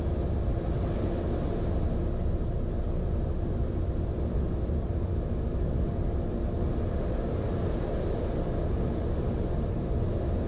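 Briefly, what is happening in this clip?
Steady drone of a car ferry's engines heard from the open deck.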